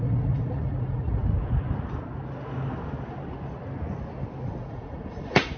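A golf club striking a ball off a range mat: one sharp crack about five and a half seconds in, over wind noise.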